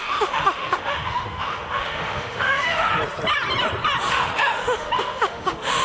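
People laughing and snickering, a dense run of short laughs.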